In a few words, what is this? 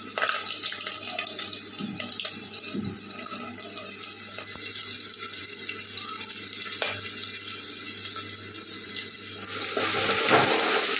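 frying food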